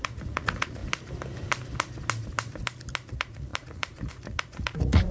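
Rapid, irregular dry crackling from a plastic snack bag tipped up to the mouth, along with crisp snack crunching.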